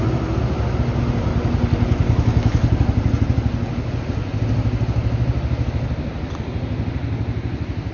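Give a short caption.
Engine and road noise of a vehicle being driven, steady throughout.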